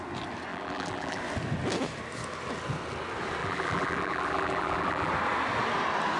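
Steady outdoor rushing noise that swells louder over the last few seconds, with a single knock about two seconds in.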